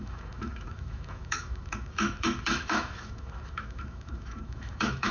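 Small hammer tapping a 3/32 pin punch to drive the trigger-group pins out of a rifle receiver: a quick run of about five sharp metallic taps around one and a half to two and a half seconds in, then two more near the end.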